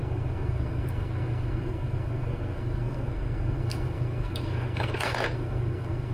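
A steady low hum. About four seconds in come a few faint clicks, then a short clatter of handling noise, the loudest sound here, about five seconds in.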